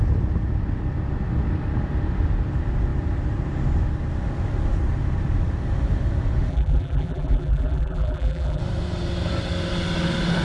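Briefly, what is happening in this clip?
Steady low rumble of a vehicle on the move, with engine and road noise.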